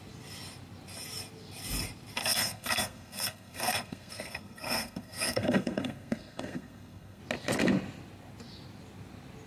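Threaded retaining ring on a metal meat grinder's head being turned by hand, metal threads rasping in short strokes about twice a second, with a louder scrape about seven seconds in.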